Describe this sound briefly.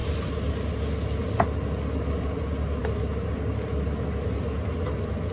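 Steady low mechanical hum of a kitchen fan over the cooking pot.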